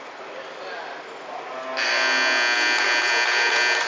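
Arena buzzer sounding as one loud, steady, many-toned blare, starting about halfway through and cutting off sharply after about two seconds: the time signal that ends a cutting horse run.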